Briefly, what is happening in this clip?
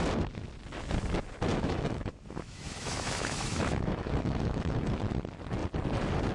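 Wind buffeting the microphone of a camera carried by a skier going downhill, with the hiss and scrape of skis on snow swelling and fading in waves as the skier turns.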